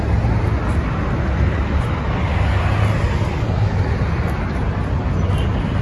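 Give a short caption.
Busy city street traffic.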